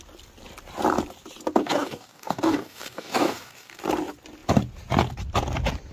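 Hiking boots crunching step by step on packed snow and frost covering the steel stair treads of a fire tower, about one step every three-quarters of a second, with a low rumble about four and a half seconds in.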